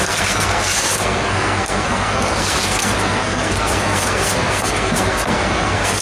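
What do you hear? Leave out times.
Polystyrene foam (thermocol) sheets being handled and folded by hand: irregular short rubbing and scraping sounds of foam on foam. A steady low hum runs underneath.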